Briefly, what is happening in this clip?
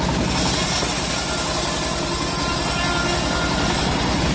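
Homemade engine-driven bandsaw mill running steadily while its blade cuts teak logs into slabs, the cutting hiss rising and falling as the wood is fed through. A few sharp knocks stand out above it.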